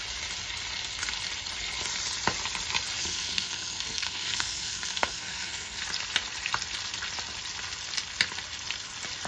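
Butter sizzling around a stingray fillet shallow-frying in a non-stick frying pan: a steady high hiss dotted with scattered sharp crackles and pops.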